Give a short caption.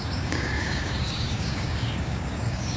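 Scattered bird chirps over a steady low outdoor rumble.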